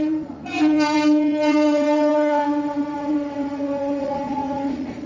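Horn of a WAP7 electric locomotive: the blast breaks off about half a second in, then a second long blast starts and slowly drops a little in pitch as the locomotive passes, over the running noise of the train.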